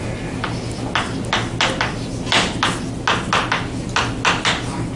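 Chalk tapping and scratching on a blackboard as someone writes: a run of short, sharp taps, about three a second, starting about a second in.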